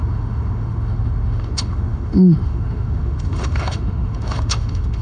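A woman's short hummed 'mm' while eating, about two and a half seconds in, with a few light clicks of a fork against a plastic takeout container, over the steady low rumble inside a car.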